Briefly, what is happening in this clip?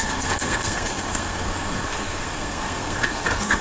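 Swiss Army knife blade scraping rapidly back and forth across copper traces on a calculator circuit board, in many short strokes. It is cleaning off corrosion from leaked batteries, which had stopped the traces from taking solder.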